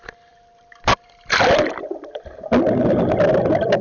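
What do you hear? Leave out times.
Water splashing and gurgling over a small waterproof camera as it is dunked under the lake surface.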